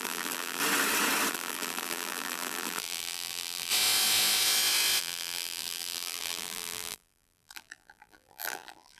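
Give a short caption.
A small metal lathe running while a small turned steel part spins in it and is worked and sanded with abrasive cloth.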